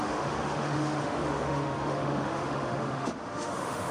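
Steady hum of motor traffic with a low engine drone, then one sharp click about three seconds in as the Citroën C2's tailgate latch releases and the hatch opens.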